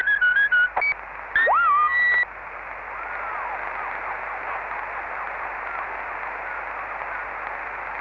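CB transceiver receiving on the 11-metre band. For about the first two and a half seconds come wavering whistle tones that slide in pitch and break off briefly. Then steady static hiss runs on.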